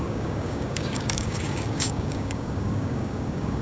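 A few faint, sharp clicks and small rattles from a fishing rod and baitcasting reel being handled under a bent rod, over a steady low background rumble. The line is hung on a snag.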